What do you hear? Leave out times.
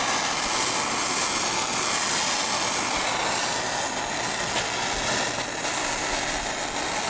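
Handheld gas torch burning with a steady hiss while its flame scorches the live edge of a wooden slab.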